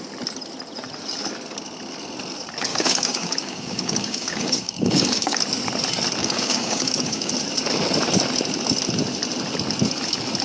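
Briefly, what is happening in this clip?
Mountain bike ridden over a dirt trail: steady rolling noise from the tyres with rattling and clicking from the bike, and sharp knocks from bumps.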